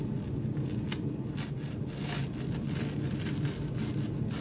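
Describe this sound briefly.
Utility knife slicing through cardboard along a curve.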